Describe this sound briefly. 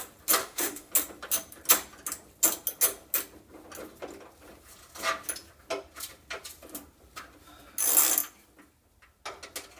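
Hand socket ratchet clicking in spells of rapid clicks with short pauses, as 10 mm nuts are run down on a bracket bolted to the engine's sheet-metal fan shroud, with clinks of metal parts being handled in between.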